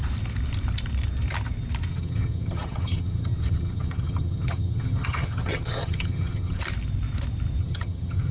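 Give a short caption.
Crunchy bead-filled slime being kneaded by hand in a bowl of water and shaving cream. It gives scattered sharp crackles and clicks over a steady low hum.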